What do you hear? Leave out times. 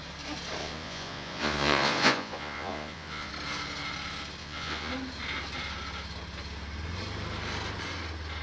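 Jeep Wrangler TJ engine running low and slow as the Jeep crawls down a rock ledge.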